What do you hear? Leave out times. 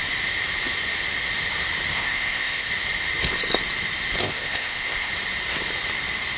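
Steady, high-pitched drone of a rainforest insect chorus, with a few footsteps crunching on leaf litter.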